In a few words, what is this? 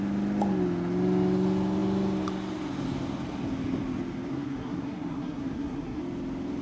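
car engine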